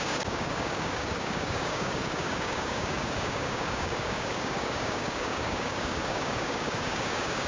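Muddy river in flood after heavy rain, its fast water rushing by in a steady, loud noise with no let-up.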